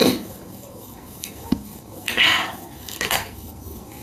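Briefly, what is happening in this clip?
Close-up crunching of a raw green mango being bitten and chewed.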